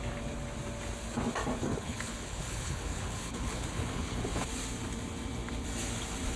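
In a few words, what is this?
mechanical hum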